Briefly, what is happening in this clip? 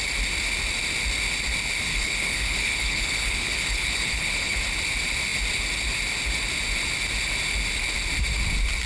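Steady hiss of the small waterfall running down the rock slab.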